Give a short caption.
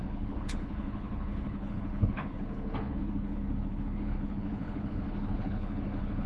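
Peterbilt 389 semi truck's diesel engine running steadily at low speed, a constant low drone.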